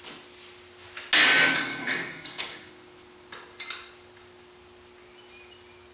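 Metal roller stand being handled and set up: one loud metallic clang that rings on, about a second in, then a few lighter clanks.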